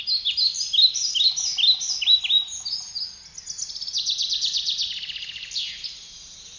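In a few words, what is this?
songbird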